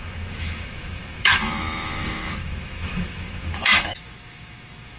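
Two sharp clicks about two and a half seconds apart from the opened inverter's wiring and clip leads being handled. The first is followed by a faint ringing that lasts about a second.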